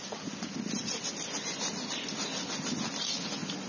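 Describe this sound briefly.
A knife scraping and cutting into the dense, fibrous root ball of a red neck palm, with roots tearing and rustling in a quick, continuous run of scratchy strokes. The old roots are being cut away during repotting.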